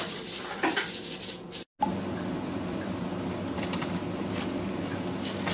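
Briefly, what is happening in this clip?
Foam packing peanuts rustling and clicking as a hand stirs them in a cardboard box, over a steady low hum.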